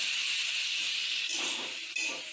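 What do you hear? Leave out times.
Grated pineapple sizzling in hot ghee in a metal kadai while a metal spatula scrapes and clinks against the pan as it is stirred.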